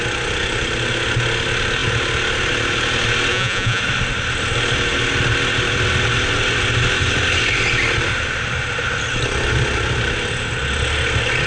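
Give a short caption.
Rental go-kart engine heard from on the kart while lapping an indoor track.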